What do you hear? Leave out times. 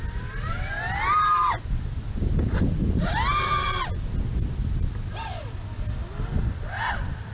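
HGLRC Sector 5 V3 FPV quadcopter's motors on a 5S battery, heard from a distance, whining in a series of throttle bursts.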